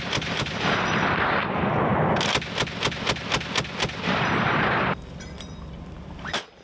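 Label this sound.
machine gun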